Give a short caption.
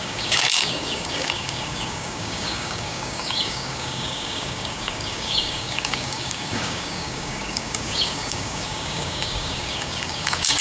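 Steel finger blades of a replica Freddy Krueger glove clinking and scraping: a few single metallic strikes.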